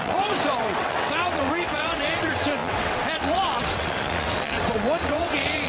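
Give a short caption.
Hockey arena crowd noise, many voices shouting at once, broken by sharp knocks of sticks and puck on the ice and boards.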